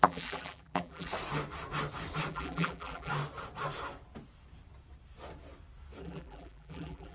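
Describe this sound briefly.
Hand tools working a thick oak plank: runs of quick rasping, scraping strokes on the wood, in several bursts with pauses between them.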